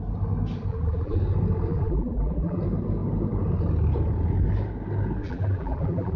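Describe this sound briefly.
Sonalika 750 DI tractor's diesel engine running hard under heavy load, its note rising and falling as it strains to pull a loaded log trolley stuck in mud. Sharp clicks come now and then.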